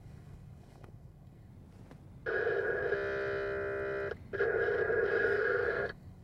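Freight locomotive air horn sounding two long blasts for the grade crossing, the warning of an approaching train. The first starts about two and a half seconds in and lasts nearly two seconds; the second follows after a brief break. Several notes sound together as a chord.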